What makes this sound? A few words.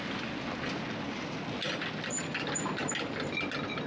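strap winch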